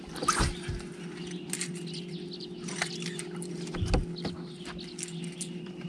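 Bow-mounted electric trolling motor humming steadily and faintly, with scattered light clicks and taps from fishing reels and tackle handling on the deck.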